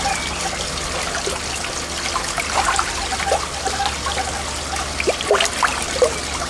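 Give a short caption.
Water trickling and splashing steadily into a garden pond.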